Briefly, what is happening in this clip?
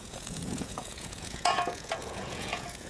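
Kassler pork chops sizzling in hot oil on a steel fire plate, a steady high hiss of frying.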